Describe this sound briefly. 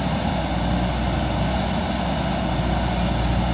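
JCB 3DX backhoe loader's four-cylinder diesel engine running steadily while the front bucket pushes soil.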